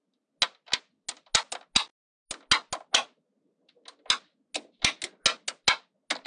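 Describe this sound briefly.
Small magnetic balls clicking sharply as they snap together one at a time, irregularly spaced.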